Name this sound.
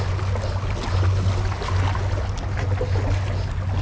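waves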